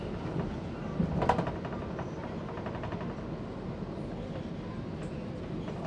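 Stockholm metro C20 subway train running along the track, heard from inside the car: a steady rumble of wheels on rails, with a quick run of sharp clicks and knocks about a second in.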